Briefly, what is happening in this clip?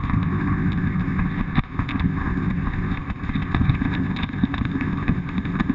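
Quad bike engine running steadily.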